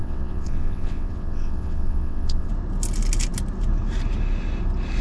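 Crunching bites into a crisp fried corn tostada shell and chewing, a few short crackling crunches about halfway through and again near the end, over a steady low rumble inside a car cabin.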